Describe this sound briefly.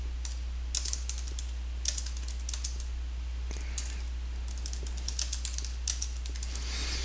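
Typing on a computer keyboard: irregular runs of key clicks with short pauses between words, over a steady low electrical hum.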